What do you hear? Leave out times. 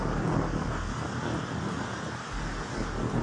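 Typhoon-force wind and driving rain, a loud steady rush that swells and eases in gusts, with low rumbling buffets of wind on the microphone.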